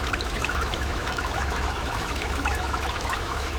Cleveland Way, Whitby, UK - water flowing from a culvert ...
water flowing from a culvert ... SASS ... background noise ... dog walkers etc ...